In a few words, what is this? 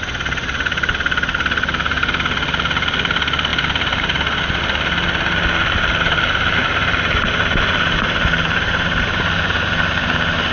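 helicopter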